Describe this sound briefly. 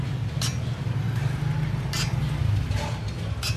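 A metal spatula clicks and scrapes against a multi-cup griddle pan over a low hum.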